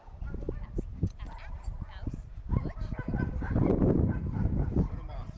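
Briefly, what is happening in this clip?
German shepherd barking in repeated bursts, worked up during Schutzhund protection (bite) work.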